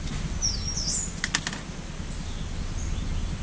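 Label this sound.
ambient noise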